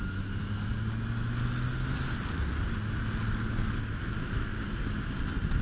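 Road-traffic ride recorded from a moving vehicle: a steady low engine hum with wind rushing on the microphone and a faint steady high-pitched whine over it.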